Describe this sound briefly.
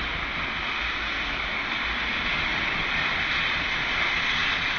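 Container freight train passing at speed.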